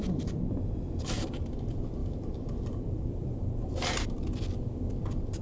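Plastic cups of paint picked up and set down on a plastic-covered table, making a few light taps and knocks, over a low steady hum.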